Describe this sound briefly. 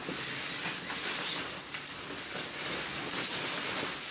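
Rustling of clothing as a padded puffer jacket is put on.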